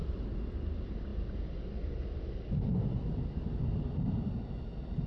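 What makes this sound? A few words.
rumble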